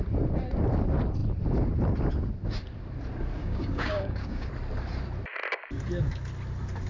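Charter boat's engine humming steadily low, with wind rushing on the microphone and faint voices on deck. All sound cuts out for a split second a little before five and a half seconds in.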